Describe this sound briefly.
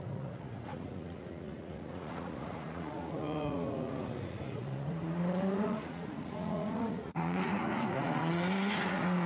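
Subaru WRX's turbocharged flat-four engine revving up and dropping back again and again as the car accelerates and brakes between the cones of an autocross course.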